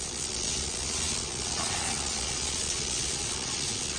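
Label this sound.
car wash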